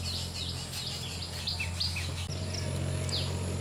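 Small birds chirping: a scattered series of short, falling calls, over a steady low hum.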